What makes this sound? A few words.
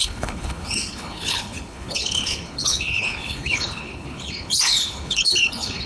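lorikeet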